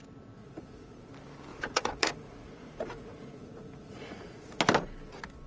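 A few sharp clicks and knocks from handling battery cables and hardware in a car's engine bay: a pair about two seconds in, one near three seconds, and a louder cluster near five seconds, over a faint steady hum.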